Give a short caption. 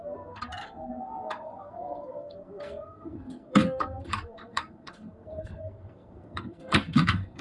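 Irregular clicks, taps and light knocks of hands handling a door lock and an aluminium window frame and sill, scattered through the whole stretch rather than in a steady rhythm.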